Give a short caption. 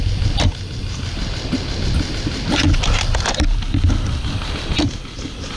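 Sharp snaps and clicks of airsoft gunfire and BB hits in woodland.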